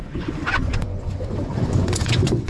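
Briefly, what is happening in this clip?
Fishing boat at sea: a steady low rumble with several sharp knocks and clatters of gear on deck.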